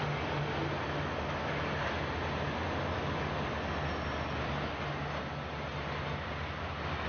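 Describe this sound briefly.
Diesel engines of a Loram rail grinder train running as it rolls past, a steady low throb with rolling noise.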